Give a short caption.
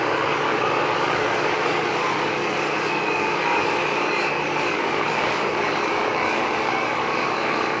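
Propeller engine of a powered hang glider (ultralight trike) droning steadily as it flies overhead.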